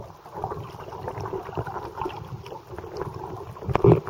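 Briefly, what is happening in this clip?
Muffled water sloshing and gurgling as heard by a camera held underwater.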